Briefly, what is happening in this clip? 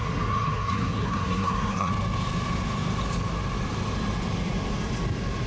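A CSX freight train rolling by, a steady low rumble.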